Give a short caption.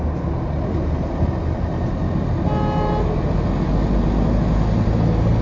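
Buddha Air ATR 72-500's twin Pratt & Whitney PW127 turboprops at takeoff power: a low propeller drone that grows steadily louder as the aircraft departs and climbs out.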